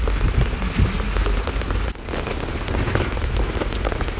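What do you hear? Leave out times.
Rain pattering: a steady hiss full of small scattered ticks, with a low rumble underneath.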